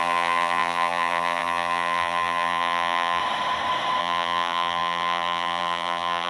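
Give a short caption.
Model diesel locomotives' onboard sound decoders playing a diesel engine running steadily through small speakers, mixed with the hum of the running train.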